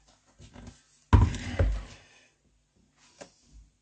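Handling knocks of a Thermomix's stainless-steel mixing bowl as it is lifted out of its base: one heavy thunk about a second in that rings briefly, with a few faint knocks around it.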